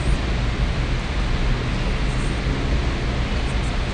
Sao Paulo, balcony 12th floor of Blue Tree Towers hotel near Av. Paulista
- Bela Vista, São Paulo, Brazil